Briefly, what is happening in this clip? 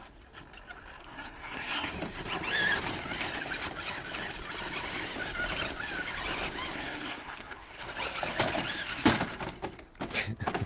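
Radio-controlled Hummer H2 toy truck's electric motor and gearbox whining, the pitch rising and falling again and again as it speeds up and slows down.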